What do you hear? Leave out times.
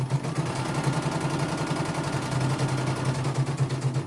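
CNY computerized embroidery machine stitching a design, with rapid, even needle strokes over a steady motor hum.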